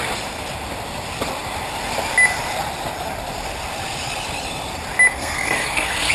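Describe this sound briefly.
Electric 1/8-scale RC buggies running on an off-road track.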